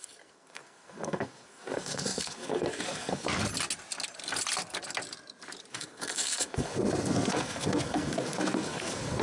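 A bunch of keys jangling as a door is locked with them, along with irregular footsteps crunching in snow.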